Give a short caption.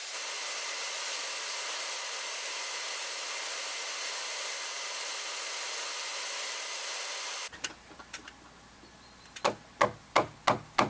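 A handheld electric belt sander runs against an ash mallet handle spinning on a lathe, a steady machine drone.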